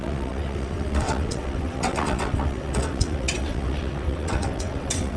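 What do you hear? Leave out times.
Stainless steel tongs clinking and scraping against a steel bowl, a wire rack and a metal tray as slices of pork are laid out.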